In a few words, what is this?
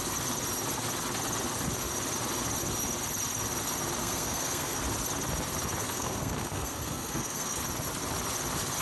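helicopter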